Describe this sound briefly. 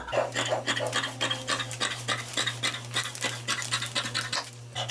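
Scissors cutting through fabric and paper pattern pieces.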